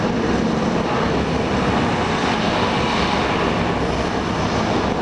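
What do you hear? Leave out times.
Launch noise of a Saturn V rocket's first-stage engines at liftoff, played loud over an exhibit's speaker system: a continuous deep rumble that swells and eases now and then.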